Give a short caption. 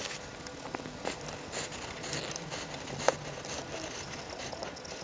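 White tissue rubbing over the front panel of a Taylor 127A analogue multimeter during cleaning.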